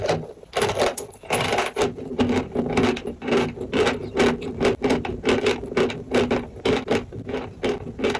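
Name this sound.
chalk chewing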